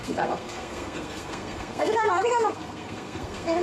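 A woman's voice in two short stretches of speech, about two seconds in and again near the end, over a steady low background rumble.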